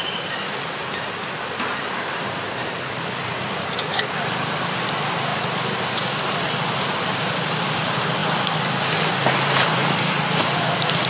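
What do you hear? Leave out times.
Insects calling outdoors, a steady high-pitched drone that does not break.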